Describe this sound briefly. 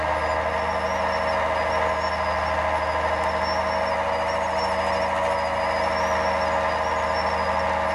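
Rollback tow truck's hydraulic winch running steadily, a whine over the truck's engine drone, as it drags a Ford pickup up the tilted bed.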